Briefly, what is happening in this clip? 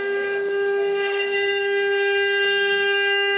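The eight spindles of a 4-axis rotary CNC router run together through a finishing pass, giving a steady high-pitched whine with faint ticks from the cutters.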